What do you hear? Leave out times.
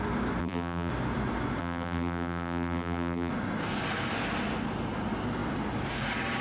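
Road traffic.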